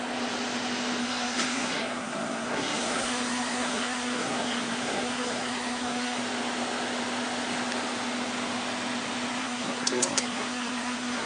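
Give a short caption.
Steady machine whir with a constant low hum, from a running household machine such as a fan.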